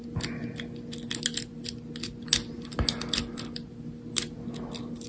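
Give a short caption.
Worm-style rake pick working the pins of a brass padlock under a tension wrench: faint, irregular small metallic clicks and scrapes.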